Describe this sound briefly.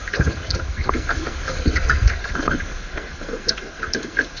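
Water lapping against the hull of a small open boat, with scattered light clicks and knocks throughout.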